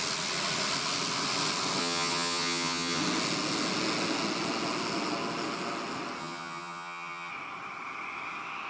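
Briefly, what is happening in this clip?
Single-engine Socata TBM-850 turboprop running.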